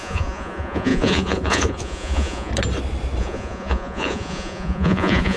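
Hand-lever hose swaging press being worked to finish crimping a swage fitting onto a jetter hose: a series of irregular metallic clicks and clunks from the lever and die mechanism. The loudest come about a second in and again near the end.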